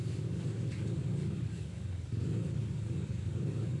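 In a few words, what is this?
gas burner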